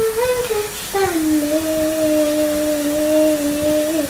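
A child humming without words: a few short changing notes, then one long steady held note from about a second in.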